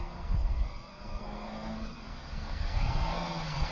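BMW K1600GT's inline-six engine running at low speed through a roundabout turn. Its note rises and falls in pitch near the end as the throttle is opened and eased.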